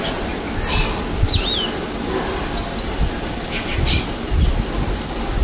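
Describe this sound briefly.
Black drongo calling.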